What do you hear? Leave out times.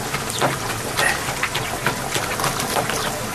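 Flatbread cooking on a dry iron griddle over a wood fire: a steady low sizzle and crackle, with scattered small clicks and knocks as the bread is handled.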